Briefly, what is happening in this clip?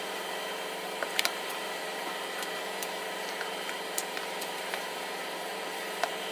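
Silicone spatula stirring thick chocolate cake batter in a mixing bowl.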